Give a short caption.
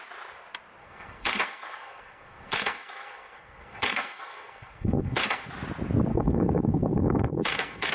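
Extar EP9 9mm carbine firing.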